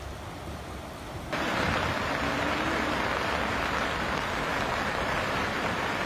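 Fast-flowing floodwater rushing, a steady hiss of churning water. About one and a half seconds in, it jumps abruptly louder to the rush of a swollen river in spate.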